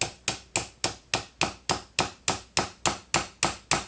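Small hammer tapping a brass punch in a steady run of sharp metal taps, about four a second, drifting a steel replacement rear sight sideways into a pistol slide's dovetail.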